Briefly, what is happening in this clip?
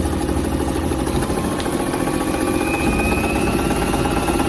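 Brother 661 electric sewing machine, freshly overhauled, running steadily with the fast rhythmic clatter of the needle as it stitches through several layers of denim.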